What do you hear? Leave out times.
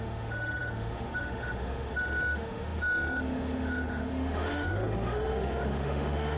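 Moffett truck-mounted forklift's diesel engine running.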